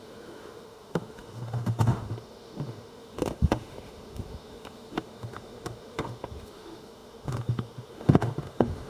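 Honey bees buzzing in a steady faint hum, broken by scattered sharp knocks and clicks from plastic buckets and their lids being handled.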